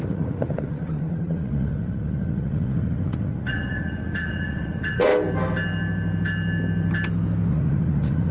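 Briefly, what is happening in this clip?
Nathan Airchime K5LA five-chime air horn sounding six short, loud blasts, each a full chord that starts abruptly and fades quickly.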